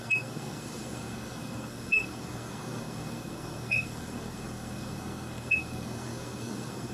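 A short, high squeak repeating very regularly, about every two seconds, over a low steady hum. It fits a hand drill turning a 1/16-inch bit into wood, squeaking once a turn.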